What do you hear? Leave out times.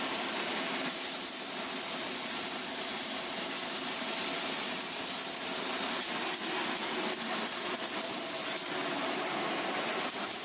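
Spray-foam insulation rig hissing steadily, with a machine hum underneath; the hiss thins and returns a few times.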